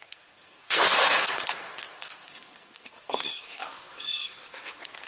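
A single shotgun blast about a second in, fading out slowly, as the strutting wild turkey gobbler is shot. Scattered knocks follow, then two short high-pitched cries.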